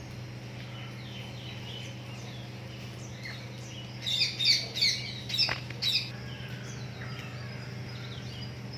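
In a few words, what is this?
parakeet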